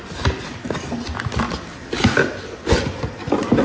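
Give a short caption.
Cardboard packaging handled while a new motorcycle battery is taken out of its box.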